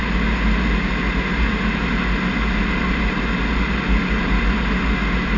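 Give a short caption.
Steady engine and airflow noise heard from aboard a low-flying aircraft: a constant deep rumble with fixed humming tones above it.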